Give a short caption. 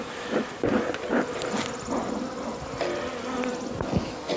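Honey bees buzzing around the hives in a steady hum.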